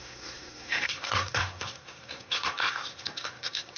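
Fingers pressing and patting damp rice-flour dough onto sal leaves: faint soft pats and leaf crinkles in an irregular scatter, starting about a second in.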